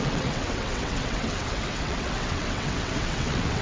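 Steady rain falling, an even hiss with no distinct drops or thunderclaps.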